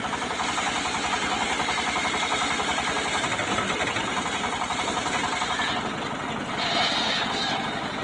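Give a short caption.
A mobile circular sawmill running under power: a stationary single-cylinder diesel engine drives a large circular saw blade that rips lengthwise through an acacia log.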